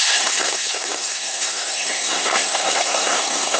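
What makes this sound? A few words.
elephant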